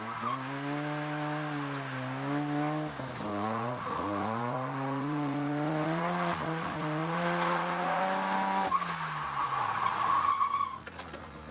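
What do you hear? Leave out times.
Mazda RX-7 FC's two-rotor 13B rotary engine heard from inside the cabin, revving up and down again and again through a drift run.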